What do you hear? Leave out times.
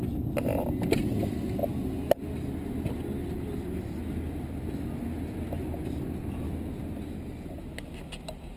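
Steady low road and engine rumble inside a car rolling slowly at low speed.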